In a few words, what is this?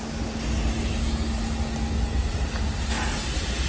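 steam locomotive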